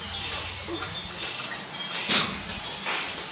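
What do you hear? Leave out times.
A litter of young puppies suckling at their mother: many small wet clicks and smacks.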